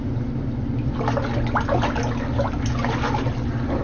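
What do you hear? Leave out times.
Water sloshing and splashing in a full stainless steel sink as a hand stirs it by the open drain and it starts to empty, over a steady low hum.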